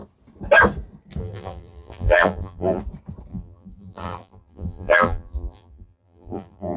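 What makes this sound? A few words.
dog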